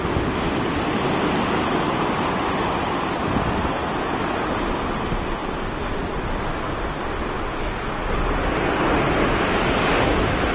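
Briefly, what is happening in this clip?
Ocean surf breaking and washing up on a sandy beach: a continuous rushing wash that swells and eases as waves come in, with wind buffeting the microphone.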